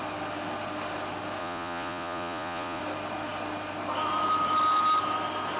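Whirlpool bathtub's jet pump running, the water churning and bubbling steadily. A held high tone comes in about four seconds in.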